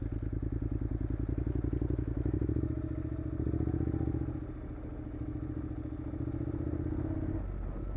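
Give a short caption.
Honda NC700's parallel-twin engine running as the bike is ridden along a rough dirt track.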